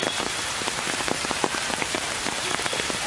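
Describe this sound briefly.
Steady rain falling on the leaves of forest trees, a dense patter of drops. A few faint short chirps sound now and then through it.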